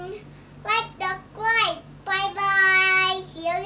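A young girl singing in a high voice, short gliding phrases between long held notes.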